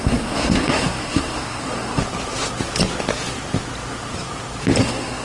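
Irregular light taps, knocks and scuffs as a kitten bats and paws at a pencil on a carpeted surface, with the sharpest knocks about a half, two and a half and four and a half seconds in.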